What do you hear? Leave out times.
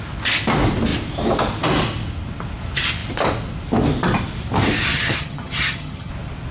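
Front hood of a bus being closed and latched.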